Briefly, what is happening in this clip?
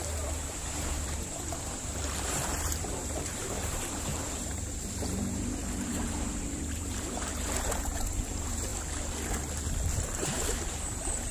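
Small waves lapping against the hull of a small fishing boat on calm sea, with scattered light knocks and a steady low rumble underneath.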